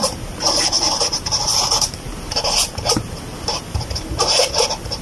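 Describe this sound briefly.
Felt-tip marker writing on paper: short, faint scratchy strokes that come and go as words are written.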